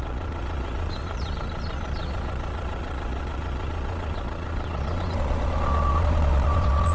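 Tractor engine running steadily with a low rumble. It grows louder about five and a half seconds in, and a few faint high chirps come early on.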